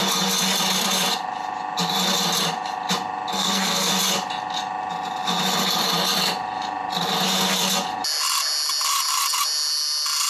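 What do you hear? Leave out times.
Drill press running, its spindle turning a plywood pulley while a chisel held against it like a lathe tool scrapes and cuts the spinning plywood in repeated passes.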